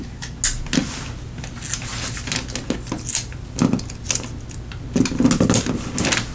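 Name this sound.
wrapping paper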